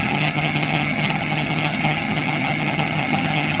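Vehicle engines running steadily at idle, a dense even mechanical noise without revving.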